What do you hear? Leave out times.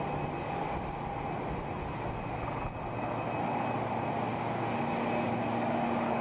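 Airplane engines running steadily.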